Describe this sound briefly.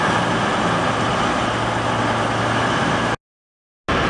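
CrossCountry Voyager diesel multiple unit moving past, its underfloor diesel engines giving a steady low hum that pulses slightly.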